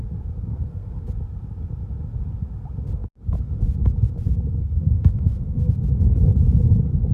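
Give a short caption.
Wind buffeting the microphone.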